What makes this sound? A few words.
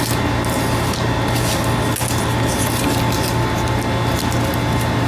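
masking tape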